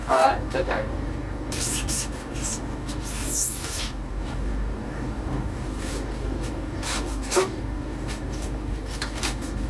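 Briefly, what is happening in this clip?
Knocks, scrapes and a few short squeaks as a thin strip of insulation is pressed into place along the edge of a van's ribbed steel cargo floor.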